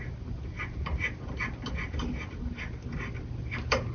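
Light clicks and ticks, several a second, of a wrench turning a set screw into a threaded hole in a bow riser, with one sharper click about four seconds in.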